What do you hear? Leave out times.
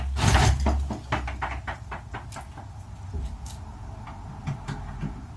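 A low rumble.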